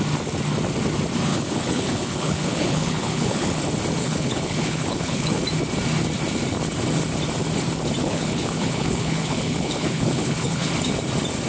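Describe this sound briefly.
Motorcycle engine running steadily while riding along, a constant low drone under an even rush of wind and road noise.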